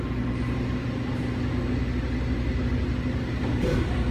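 Steady low mechanical hum from café equipment, with a single sharp knock near the end.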